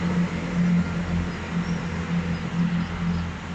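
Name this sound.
engine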